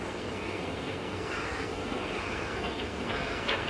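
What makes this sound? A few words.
engine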